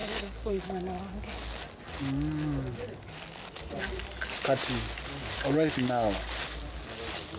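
Speech: people talking in conversation, louder about four and a half seconds in.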